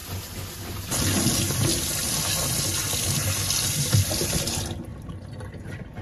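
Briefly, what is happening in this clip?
Kitchen tap running into the sink in two steady stretches. Between them comes a stretch of irregular knocking and rubbing, as of things being washed and handled in the sink.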